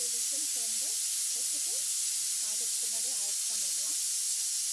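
Stovetop aluminium pressure cooker venting steam through its weighted whistle valve: a loud, steady hiss, the 'whistle' that signals the cooker has reached full pressure.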